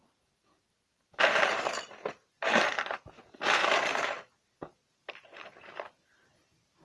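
Loose Lego pieces clattering and rattling as they are rummaged through: three loud bursts, about a second apart, then a few lighter clicks.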